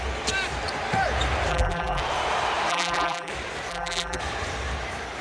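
A basketball being dribbled on a hardwood court over the steady noise of an arena crowd, with a few short squeaks about half a second and a second in.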